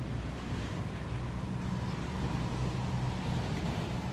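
Steady low background rumble with no speech; the material does not show whether it comes from engines or traffic nearby or from wind on the microphone.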